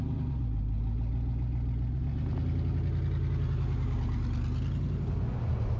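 Twin-turbo LS V8 engine running steadily, its note shifting a little about five seconds in.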